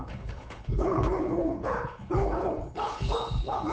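Cane Corso and a second dog barking repeatedly in quick, loud bursts: aggressive barking at a visitor coming into the house.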